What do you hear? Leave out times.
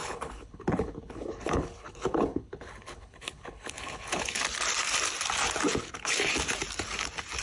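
Rustling and crinkling of paper and cardboard packaging handled by hand, broken by small knocks and taps as box lids and an inner box are moved.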